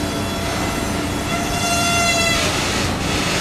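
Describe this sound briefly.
Steady low rumble of the ferry's diesel engines as it comes in to berth.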